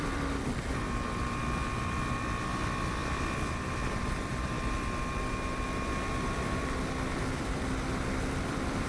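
BMW G 310 GS's 313cc single-cylinder engine running at a steady highway cruising pitch, heard from the rider's position over heavy wind rush on the microphone. The engine note dips slightly just under a second in, then holds steady.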